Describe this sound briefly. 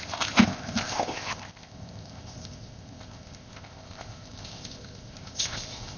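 A plastic bucket of live field crabs being set down and handled.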